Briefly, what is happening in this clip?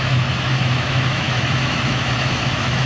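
Twin turboprop engines of an ATR 72-600 airliner running steadily on the runway: a steady low propeller drone with a wide hiss over it.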